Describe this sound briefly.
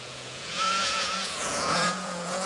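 Lancia Delta S4 Group B rally car's twin-charged four-cylinder engine at high revs as the car comes on hard.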